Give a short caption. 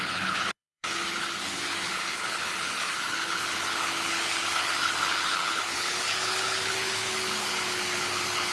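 Handheld electric rotary polisher buffing a trailer's aluminum rail: a steady motor whine over an even rush.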